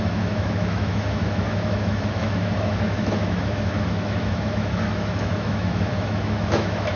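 Steady machine hum of a commercial kitchen's ventilation, with a few light clinks of a metal ladle against a steel pot as sauce is scooped, the sharpest near the end.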